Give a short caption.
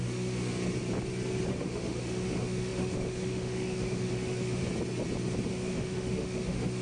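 Passenger speedboat's engine running steadily at cruising speed, a constant drone heard from inside the covered cabin, over a steady rush of wind.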